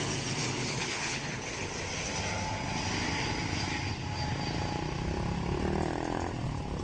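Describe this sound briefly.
ATR 72-600's Pratt & Whitney PW127M turboprop engines and propellers passing low on final approach to land.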